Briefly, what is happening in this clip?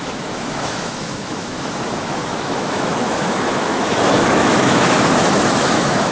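Ocean surf breaking and washing up a sandy beach, swelling and fading with each wave.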